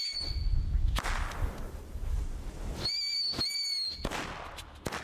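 Nico Meteorschlag whistling firecrackers going off one after another. Each gives a short, steady, high-pitched whistle cut off by a sharp bang: one whistle and bang in the first second or so, then two more whistles in quick succession past three seconds, each ending in a bang, and a lighter crack near the end.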